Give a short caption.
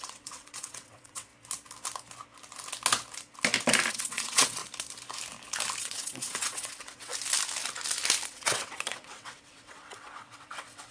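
Paper and cardboard packaging crinkling and rustling as an ink bottle's box is opened and unwrapped by hand, with sharp crackles and a few louder bursts.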